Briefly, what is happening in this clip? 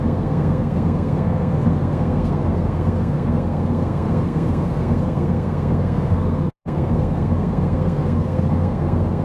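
Steady low drone of a ship's engine, several level tones over a wash of noise.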